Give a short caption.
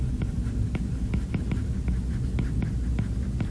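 Stylus tapping on a tablet screen while handwriting a word.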